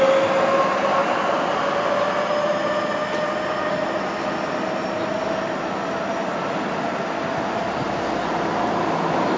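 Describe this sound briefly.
Class 465 Networker electric multiple unit pulling away from the platform.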